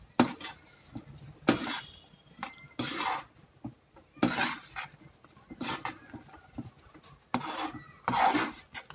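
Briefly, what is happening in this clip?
Steel spoon stirring and mashing thick potato and pea curry in a metal pan: irregular clinks and longer scraping strokes against the pan's bottom and sides.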